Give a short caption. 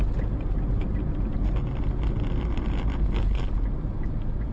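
Steady road, tyre and engine noise heard from inside a moving car.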